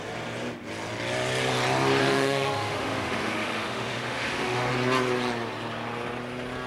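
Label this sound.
race car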